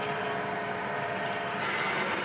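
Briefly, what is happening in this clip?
Bench drill press drilling through a steel workpiece: the motor and spindle whine steadily under the grinding, scraping noise of the twist drill cutting.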